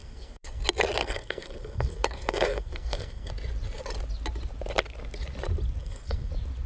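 Clay pot boiling hard over a wood fire: irregular bubbling pops and crackles. After a brief cut-out about half a second in, the pops are busiest for the next couple of seconds.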